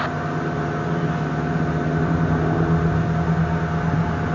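Steady drone of a distant helicopter, with a hiss of radio static that cuts off sharply a moment in.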